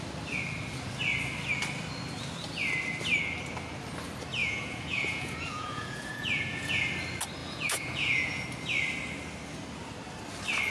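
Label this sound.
bird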